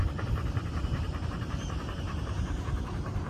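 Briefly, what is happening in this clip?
A dog panting steadily close by, in quick rhythmic breaths.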